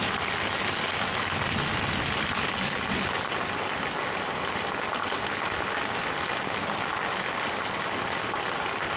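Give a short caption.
A stream of rainwater pouring from above and splashing steadily onto stone paving, amid falling rain.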